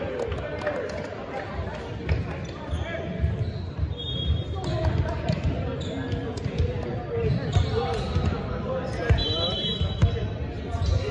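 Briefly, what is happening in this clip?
Volleyball play in a large gymnasium: players' voices and calls echoing in the hall, sneakers squeaking on the hardwood court several times, and the sharp thuds of the ball being struck and hitting the floor.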